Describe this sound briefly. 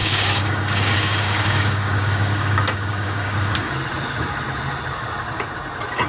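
Motor-driven foam sanding disc running with a steady low hum.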